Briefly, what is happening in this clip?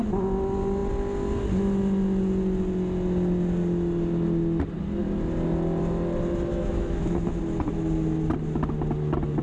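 Big-bike motorcycle engine under way.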